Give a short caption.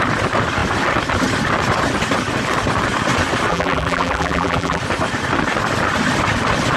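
Passenger train running at speed, heard at an open coach window: a steady rumble of wheels on rail with wind rushing over the microphone and irregular rattles throughout.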